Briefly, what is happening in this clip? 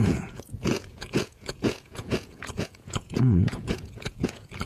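Close-miked chewing of Calbee fried chestnut pieces: a quick run of crunches.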